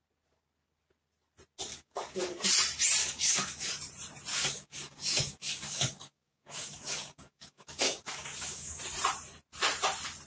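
Hand balloon pump hissing in repeated strokes, about one a second, as a long twisting balloon is inflated, starting about two seconds in.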